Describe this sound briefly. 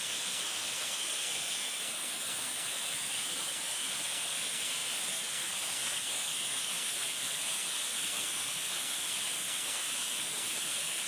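Waterfall cascading over rocks: a loud, steady rush of water.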